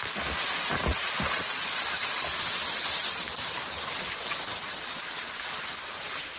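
A long dead tree trunk dragged over the forest floor and through branches: a steady scraping and rustling, with a couple of knocks about a second in.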